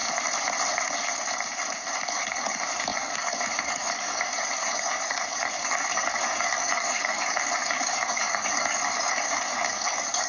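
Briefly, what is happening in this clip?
A roomful of people applauding, a long, steady round of clapping.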